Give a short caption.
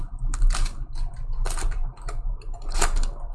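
Mosaic basketball cards and their cello packs being handled.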